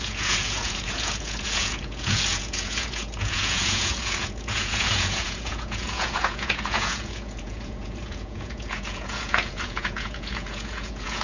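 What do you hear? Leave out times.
Reflectix foil bubble-wrap insulation crinkling as the sheet is handled and pressed into a window's track, in irregular spells of crackly rustle, louder at times.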